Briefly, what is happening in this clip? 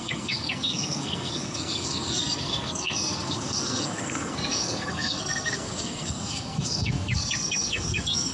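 Small birds chirping and twittering in quick repeated notes over a steady low background noise.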